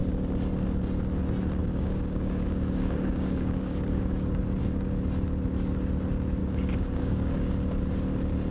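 Cruiser motorcycle engine running at a steady highway cruise, a constant hum that holds one pitch throughout, under low rumbling wind and road noise.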